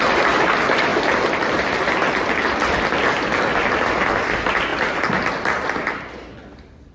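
Audience applauding, many hands clapping at once; the applause dies away about five and a half seconds in.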